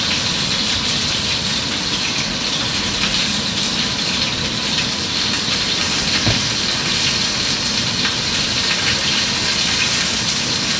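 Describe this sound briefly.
A steady hiss of food cooking at the stove.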